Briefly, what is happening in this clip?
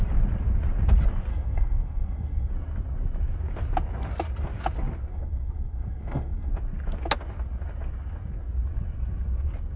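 A 2004 Range Rover HSE driving down a rutted dirt trail, heard from inside the cabin: a steady low rumble of engine and tyres, with frequent short knocks and rattles as it goes over the ruts.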